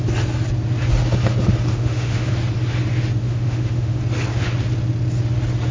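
A steady low hum, with faint soft sounds of dough pieces being lifted by hand and set down on a floured pastry mat.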